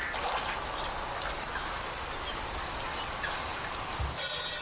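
Birds chirping over a faint steady background hiss, then about four seconds in a band comes in with a sudden loud crash of cymbals and bass that rings on.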